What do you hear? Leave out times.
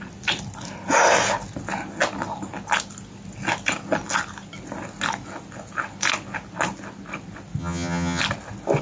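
Close-up eating sounds of a person chewing and biting chicken and rice eaten by hand: quiet, irregular wet clicks and crunches.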